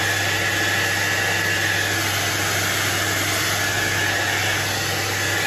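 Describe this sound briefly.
Hand-held hair dryer running steadily, a rush of air with a faint high whine, blowing water out from between the scales of a freshly washed straight razor.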